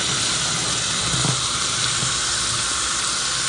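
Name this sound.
faucet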